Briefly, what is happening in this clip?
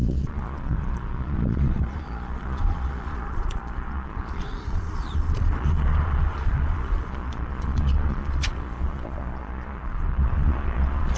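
Wind buffeting the microphone as a low, fluctuating rumble, with a few scattered clicks and knocks.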